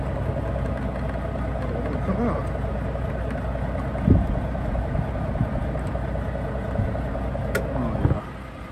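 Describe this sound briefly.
Semi truck's diesel engine idling steadily, with a few scattered sharp clicks and clunks as the air-line gladhands and trailer electrical cord are handled at the back of the cab.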